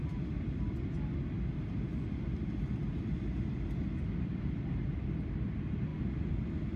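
Steady low roar of a Boeing 737 in flight, heard from inside the passenger cabin: jet engine noise and rushing air, with a faint steady high tone over it.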